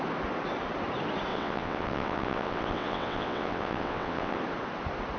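Steady rushing noise of surf and wind on an open beach, with a faint high chirping twice.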